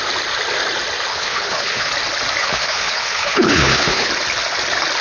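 Steady hiss of a river flowing. About three and a half seconds in, a person gives a short low vocal sound that falls in pitch.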